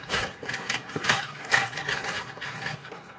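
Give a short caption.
A moving train's running gear clatters and knocks steadily over the track.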